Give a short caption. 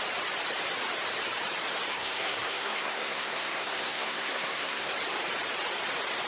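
Dry ice blasting nozzle running continuously: a loud, steady hiss of compressed air and dry ice blasting a conveyor chain clean.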